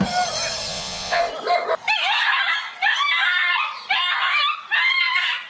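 A dog barking in quick, repeated high-pitched barks as it fights a stuffed toy tiger, with a harsh rasping noise during the first second or so.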